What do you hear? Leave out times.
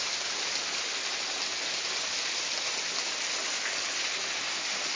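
Small waterfall pouring over rocks: the steady, unbroken rush and splash of falling water close to the microphone.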